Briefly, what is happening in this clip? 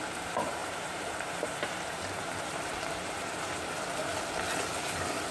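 Chopped shallots and ginger sizzling in caramelized sugar and coconut oil in a steel pot: a steady frying hiss.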